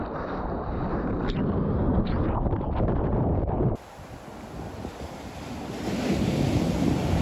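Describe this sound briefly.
Seawater sloshing and splashing around a camera held at the surface, with wind on the microphone.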